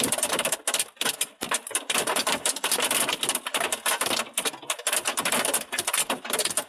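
Hailstones pelting the glass and body of the shelter the storm is filmed from, a dense, rapid clatter of hard impacts.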